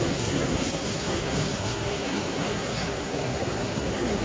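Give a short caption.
Waves breaking and washing over a rocky shore, with wind buffeting the microphone: a loud, steady rushing rumble.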